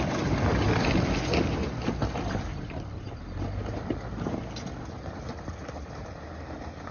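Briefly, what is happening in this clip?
2019 Ford Ranger's 2.3L EcoBoost four-cylinder engine pulling the truck up a loose-rock slope, with rocks crunching and grinding under its off-road tyres.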